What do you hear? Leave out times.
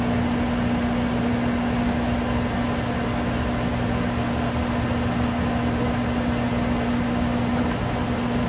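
Sharp 1640C engine lathe running with the spindle on: a steady machine hum with one constant tone, as the carriage feeds along the bed on the half nut.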